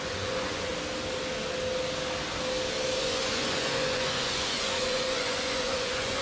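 A steady machine hum holding one constant tone over an even wash of street noise, with no breaks or changes.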